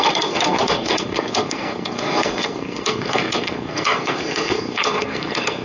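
A string of sharp, irregular clicks and ticks, several a second, some louder than others.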